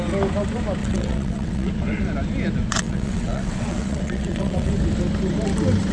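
A motor running steadily with a low, rapidly pulsing drone, under faint voices. A single sharp click about two and a half seconds in.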